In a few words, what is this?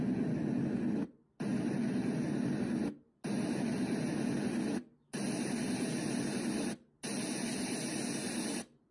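white noise machine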